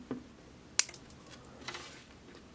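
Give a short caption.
Copper wire sculpture handled on a wooden table with a small hand tool: scattered light metallic clicks, scrapes and rustles of wire.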